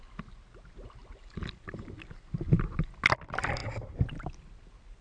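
Seawater slapping and sloshing against the camera housing at the surface, then splashing and gurgling as the camera goes under. The splashes are irregular and loudest about three seconds in.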